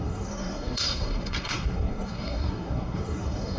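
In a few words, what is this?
rifle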